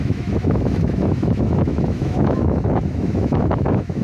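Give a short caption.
Strong wind buffeting the phone's microphone: a loud, continuous low rumble that rises and falls with the gusts.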